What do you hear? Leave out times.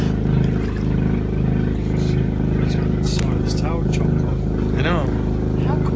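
Boat's onboard generator running, a constant hum made of several steady low tones.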